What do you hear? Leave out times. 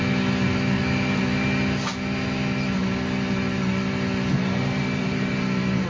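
A motor vehicle engine running steadily.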